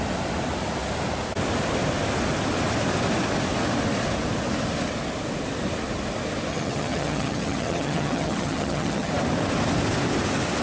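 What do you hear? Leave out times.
Sea surf washing on a rocky shore, a constant rushing noise that swells and eases slightly.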